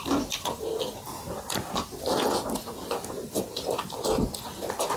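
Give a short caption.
Close-miked eating by two people: chewing and biting rice with fried bitter gourd, capsicum and green chillies, full of quick irregular crunches and wet clicks.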